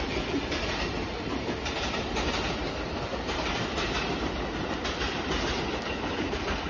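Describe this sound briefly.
Electric train running on the station tracks.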